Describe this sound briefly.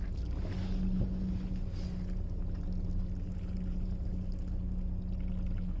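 A fishing boat's engine running steadily with a low hum.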